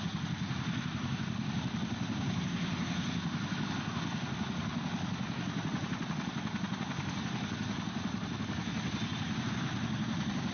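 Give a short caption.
Boeing CH-47 Chinook helicopter running on the ground with its twin tandem rotors turning and its turboshaft engines running. It is a steady, loud, rapid rotor beat with a constant high turbine whine, holding even throughout.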